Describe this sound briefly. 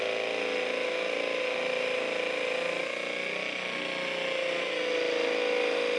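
Hilti SF 6H-A22 cordless hammer drill running steadily in hammer mode on speed 2, boring a masonry bit into a concrete block.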